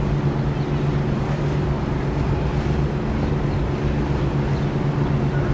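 River harbour ambience: a steady low engine drone from a boat, with faint occasional bird chirps above it.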